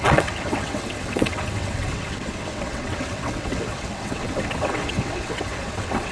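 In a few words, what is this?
knock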